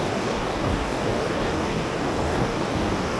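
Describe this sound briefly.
Snowmelt-fed mountain river rushing through whitewater rapids over boulders: a steady, unbroken wash of fast-moving water.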